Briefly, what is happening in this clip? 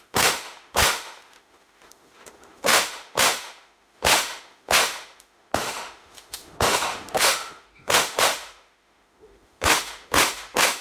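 Handgun shots fired in a practical-shooting stage: about twenty-two shots, mostly in quick pairs and short strings.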